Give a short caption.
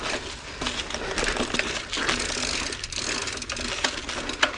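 Mountain bike being ridden fast over a rocky dirt trail: the bike rattles, with many sharp clicks and knocks as the tyres hit rocks, over a low rumble.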